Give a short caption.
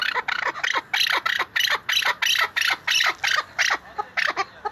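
Chukar partridge calling: a long series of rapid, repeated chuck notes.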